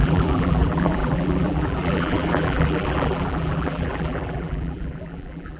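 Steady beach ambience of wind rumbling on the microphone and surf, with one sharp click about two and a half seconds in, fading out near the end.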